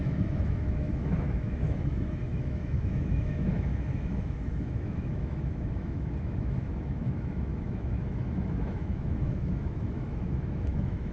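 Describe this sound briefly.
Passenger train running with a steady low rumble and a few faint knocks here and there.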